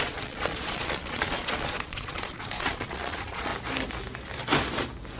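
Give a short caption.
Continuous crinkling and rustling of plastic packaging and clothes being handled and sorted.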